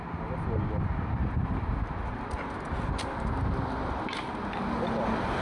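Road traffic from a busy city street: a steady low rumble of passing cars, with a few light clicks scattered through it.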